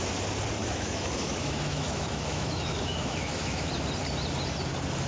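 Steady outdoor background noise with a faint low hum, and a few faint bird chirps about halfway through.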